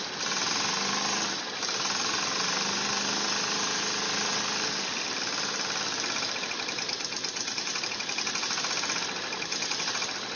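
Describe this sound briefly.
Homemade small piston steam engine running fast: a rapid, even chuffing over a loud, constant hiss of exhausting and leaking steam. The sound swells and eases a few times as the steam is throttled with a ball valve.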